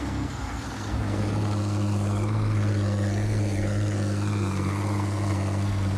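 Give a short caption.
Off-road race trucks' engines labouring through deep mud, their revs rising and falling.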